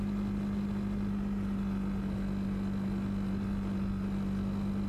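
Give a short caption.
Vehicle engine pulling steadily in third gear, climbing uphill at an even, unchanging pitch.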